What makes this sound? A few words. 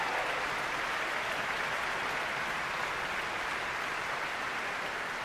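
applause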